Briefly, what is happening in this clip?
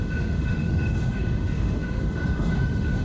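Union Pacific coal train's freight cars rolling past: a steady rumble of steel wheels on rail, with a steady high ringing tone above it.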